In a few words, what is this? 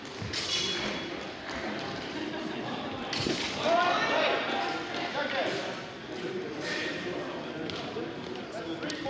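sword clash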